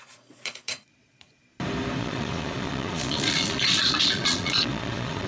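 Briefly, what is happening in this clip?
Bone-in beef short ribs deep-frying in a wok of hot oil.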